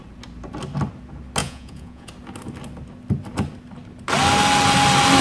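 Cordless electric screwdriver running on a screw in a sheet-metal mounting plate, for about a second near the end, its pitch falling as it stops. Before it, a few light clicks and knocks from handling the tool and parts.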